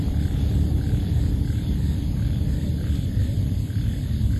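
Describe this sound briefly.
Outdoor night ambience.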